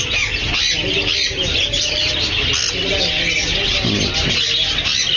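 Many caged parrots chirping and squawking at once, a dense, continuous chatter of overlapping calls.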